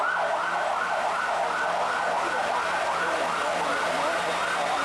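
Fire engine siren in a fast yelp, its pitch sweeping up and back about three times a second, over a steady background din.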